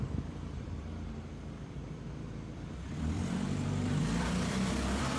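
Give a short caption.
Vehicle driving along a street.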